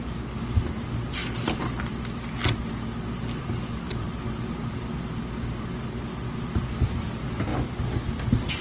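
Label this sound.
paper sheet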